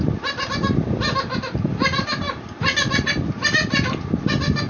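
An animal's short, wavering cries repeated in quick succession, about two a second, over close sounds of rice and curry being mixed by hand and eaten.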